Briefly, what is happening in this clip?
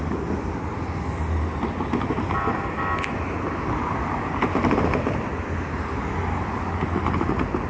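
Downtown street traffic: vehicles rumble past.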